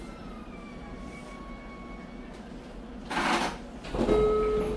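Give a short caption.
JR Kyushu 817 series electric train heard from on board, its motor tone falling as it slows and stops.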